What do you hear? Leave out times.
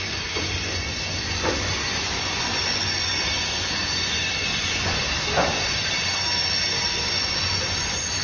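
Buffalo and Pittsburgh salt freight train rolling past, its steel wheels screeching steadily in several high, shifting pitches as the cars go over a switch, with a few faint knocks.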